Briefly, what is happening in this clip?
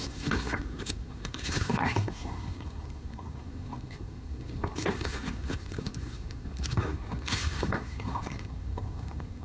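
Pages of a paper booklet being turned by hand, each turn a short papery rustle, coming at irregular intervals with quiet between.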